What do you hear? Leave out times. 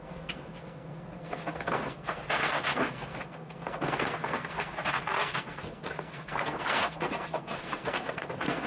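Brown paper being handled and laid into a plastic storage box: irregular rustling, crackling and knocks over a steady low hum.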